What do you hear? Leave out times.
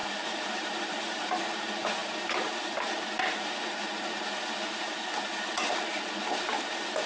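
Wooden spatula stirring curry fried rice in a frying pan, with irregular knocks of the spatula against the pan over a steady sizzle.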